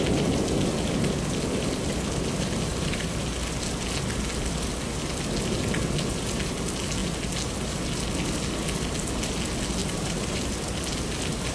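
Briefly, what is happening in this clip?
Steady heavy rain.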